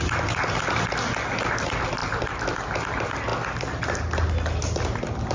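Audience applauding: many hands clapping irregularly, starting right after the speech ends and easing off slightly toward the end.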